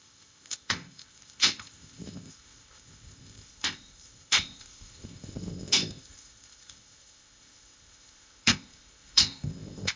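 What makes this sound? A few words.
breaking ice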